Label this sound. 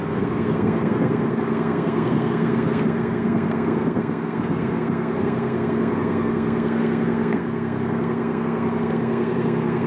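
boat engine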